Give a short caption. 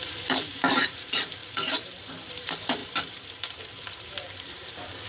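Sliced onions, green chillies and bay leaves sizzling in hot mustard oil in a karahi, with a spatula scraping and knocking against the pan as they are stirred.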